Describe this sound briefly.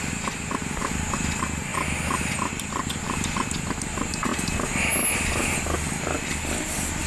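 Tortoiseshell mother cat in labour purring faintly while being stroked, with a few short high squeaks at intervals.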